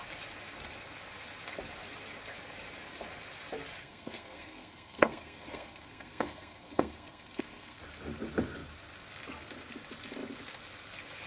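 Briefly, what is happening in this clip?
Orzo with vegetables sizzling and simmering in a pan after boiling water is added.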